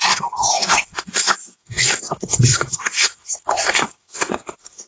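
Footsteps crunching in fresh snow, about two steps a second.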